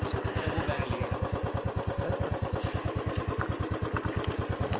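Royal Enfield Classic 350's single-cylinder engine idling with a steady, even thump.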